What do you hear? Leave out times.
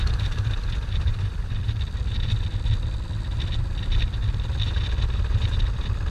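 A motorcycle riding at road speed, heard from a camera mounted on the bike: the engine runs steadily under a heavy, low rumble of wind on the microphone.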